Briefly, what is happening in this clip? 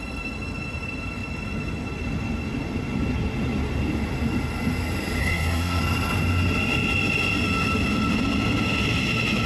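Great Northern electric multiple unit moving off along the platform. Its traction motors whine and its wheels rumble on the rails, steadily growing louder.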